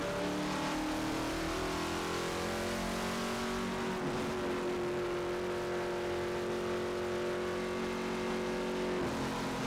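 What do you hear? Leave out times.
1970 Bud Moore Boss 302 Trans Am Mustang's small-block V8 heard from inside the cockpit, running on track at a moderate pace rather than flat out. The engine note holds mostly steady.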